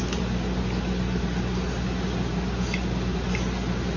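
A person chewing a mouthful of cheeseburger, heard as a few faint wet clicks, over a steady low background hum.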